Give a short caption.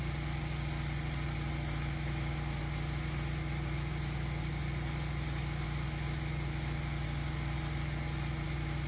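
Pressure washer running steadily, a constant motor drone with the hiss of the water jet spraying on concrete.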